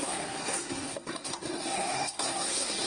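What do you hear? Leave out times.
Copper tube cutting and end-forming machine running.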